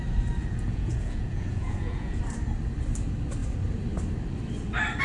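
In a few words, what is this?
rooster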